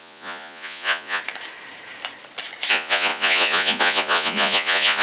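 A tarot deck being shuffled by hand: a run of quick, crisp card clicks, sparse at first and much denser in the second half.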